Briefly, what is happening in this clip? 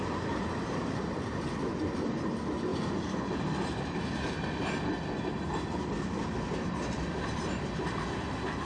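Freight cars of a manifest train rolling past at close range: a steady rumble of steel wheels on rail, with faint steady high ringing tones.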